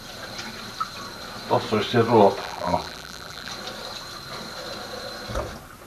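Kitchen tap running water into the sink as a steady wash, with a brief low thump near the end.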